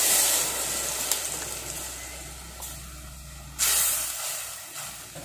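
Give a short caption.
Tamarind pulp sizzling and hissing in hot oil with cumin seeds in a steel saucepan as it is stirred with a spatula. The sizzle fades gradually.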